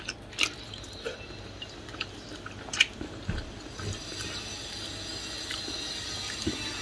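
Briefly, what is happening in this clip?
Close-up eating sounds of chicken eaten by hand: chewing.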